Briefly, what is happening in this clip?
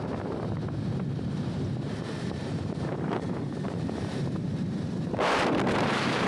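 Wind buffeting the microphone of a moving motorcycle, a loud, even rush.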